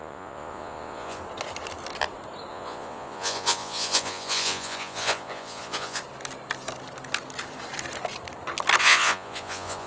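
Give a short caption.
Cardboard box and plastic packaging of a self-heating grass jelly kit handled and unpacked: scattered clicks, scrapes and crinkles of cardboard and plastic.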